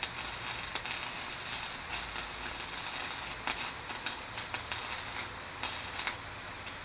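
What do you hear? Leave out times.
Electric arc welder crackling and sputtering while a hook is welded onto a garage door spring.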